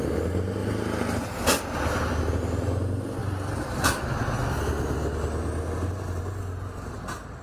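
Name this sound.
truck exhaust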